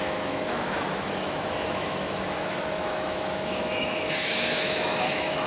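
Kawasaki C151 metro car standing at a platform: steady interior hum and rumble of its equipment and ventilation, with a faint steady tone. About four seconds in comes a sudden loud hiss of compressed air from the train's pneumatics, which fades over a second or so.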